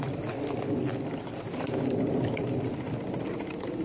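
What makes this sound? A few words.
ambient noise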